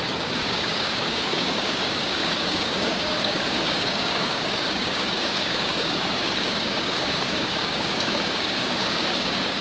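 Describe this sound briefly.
Heavy rain falling steadily, with muddy runoff water rushing down an unpaved dirt street.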